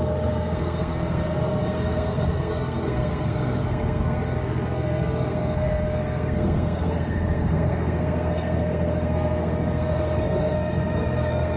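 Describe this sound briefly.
A boat's engine running steadily at cruising speed, heard from on board. It makes a low drone with a steady whining tone above it.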